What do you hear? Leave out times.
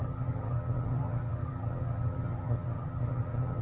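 2010 Tempstar 3-ton heat pump outdoor unit running in a cold, snowy night with a steady, unchanging electrical hum.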